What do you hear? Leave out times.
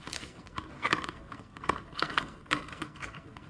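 A small cardboard accessory box being handled and opened by hand: irregular rustling and scraping of card with sharp little clicks and taps.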